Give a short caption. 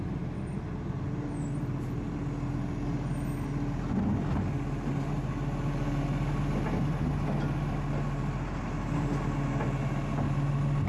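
Side-loading garbage truck's diesel engine running steadily, with a few sharp clunks.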